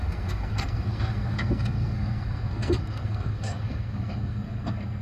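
Pickup truck towing a travel trailer at low speed on a dirt track: a steady low engine rumble with scattered clicks and pops over it.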